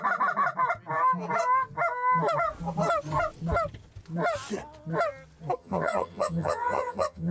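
A hunter's hand-held goose call blown in imitation of Canada geese. It opens with a fast, even run of short notes for about two seconds, then breaks into separate honks and clucks.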